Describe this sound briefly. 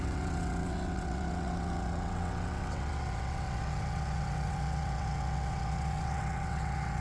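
Lumber Jack log splitter's small gasoline engine running steadily at working speed.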